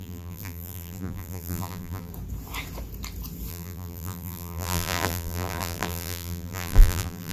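A cat eating smooth chicken paté from a ceramic bowl: soft, wet licking and chewing clicks, busier in the second half. A dull thump about seven seconds in.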